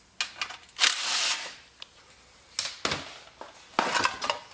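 Clinks, knocks and a brief scrape of metal parts and tools handled on a metal workbench as the blower shroud is worked off a small two-stroke engine, with sharper knocks near the end.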